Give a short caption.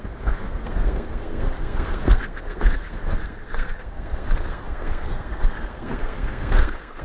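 Wind rumbling on the body-worn microphone, with irregular scuffs and rustles of footsteps pushing along a narrow path through tall grass and ferns.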